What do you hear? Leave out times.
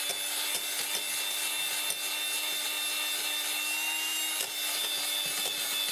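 Electric hand mixer beating flour into cake batter.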